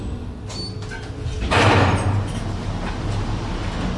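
Elevator doors of a KONE-modernized traction elevator sliding open on arrival at a floor: a burst of noise a little under two seconds in that fades over about a second, leaving a low steady hum.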